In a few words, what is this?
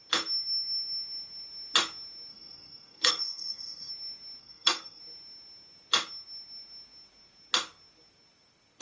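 metronome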